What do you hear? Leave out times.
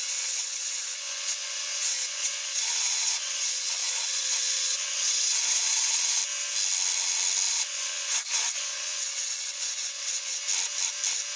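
Steel rounding hammer head being ground on a running bench belt sander: a steady rasping grind of metal against the abrasive belt, with a faint wavering tone underneath and the level rising and falling a little as the head is pressed and moved across the belt.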